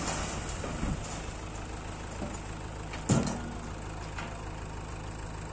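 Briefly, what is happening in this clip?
Dump truck's diesel engine idling steadily with its tipper body raised while the load of earth and rocks slides out.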